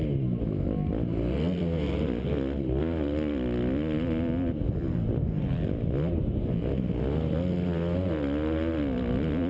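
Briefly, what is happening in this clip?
Motocross bike engine revving hard.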